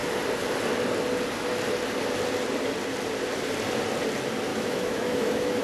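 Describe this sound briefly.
Model trains running around a layout: a steady rattle of small wheels on the rails with a motor hum.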